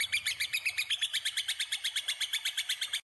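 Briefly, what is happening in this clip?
Cage bird chattering in a fast, unbroken trill of rapidly repeated high notes.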